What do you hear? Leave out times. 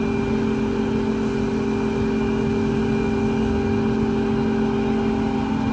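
Volvo excavator's diesel engine running steadily with a constant pump whine.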